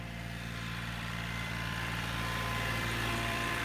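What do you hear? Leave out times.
Farm tractor engine running steadily as it pulls a hay-ride wagon, heard from on board.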